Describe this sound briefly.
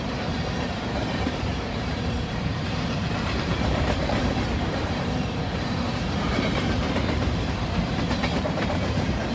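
Loaded covered hopper cars of a freight grain train rolling past close by: a steady noise of steel wheels running on the rails.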